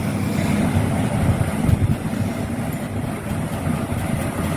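A steady low rumble with no speech, even in level throughout.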